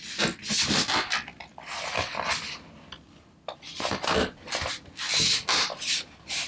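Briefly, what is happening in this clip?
Hands fitting and pressing down the bottom cover of an MSI GS75 Stealth laptop: irregular rubbing and scraping with many short clicks as the cover's clips are pushed into place.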